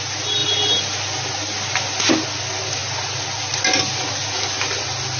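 Sliced onions sizzling steadily in hot oil in a metal wok, with whole bay leaves and spices in the oil. A metal spatula stirring them scrapes and knocks against the pan, loudest twice, about two seconds in and near four seconds.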